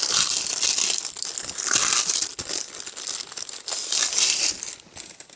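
Clear plastic packaging bag crinkling and rustling in uneven bursts as hands pull a folded fabric cloth out of it, dying away near the end.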